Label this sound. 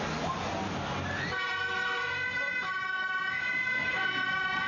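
siren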